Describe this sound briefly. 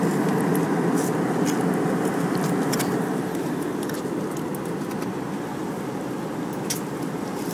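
Steady cabin noise of a jet airliner in cruise flight.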